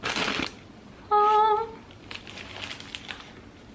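Brown paper takeout bag crinkling around a pita sandwich as it is bitten into, with a short hummed vocal sound about one and a half seconds in, the loudest moment, then faint crackles of paper and chewing.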